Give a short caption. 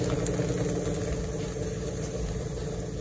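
Steady motor hum with a constant pitch, with a couple of faint clicks.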